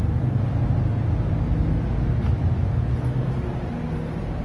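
Maspion MV-300 NEX wall exhaust fan running steadily in intake mode: a low motor hum with the rush of air through the blades, getting a little quieter near the end.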